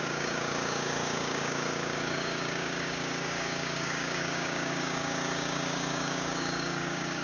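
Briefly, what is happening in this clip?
Gas pressure washer with a Honda GCV190 single-cylinder engine running steadily under load, with the hiss of water spraying from a 15-inch surface cleaner onto concrete.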